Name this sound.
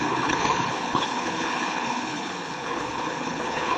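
tractor engine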